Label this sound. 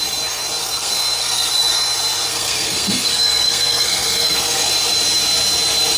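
gas torch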